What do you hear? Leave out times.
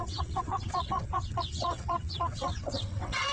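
Several chickens clucking while they feed.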